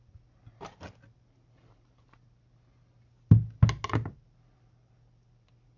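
Two short scrapes, then a quick clatter of several knocks about three seconds in as a steel Böker Outdoor Cuisine III santoku-style knife is laid down on an end-grain wooden cutting board.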